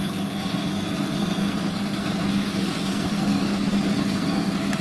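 Gryphon C-40 diamond band saw running with a steady hum and a high whine while it cuts through an acan coral skeleton. It stops abruptly at the very end, switched off.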